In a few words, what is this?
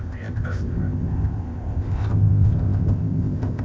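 traffic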